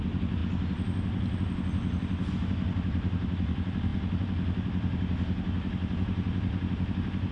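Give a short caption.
Kawasaki Ninja 400's parallel-twin engine running at a steady, unchanging pitch with no revving.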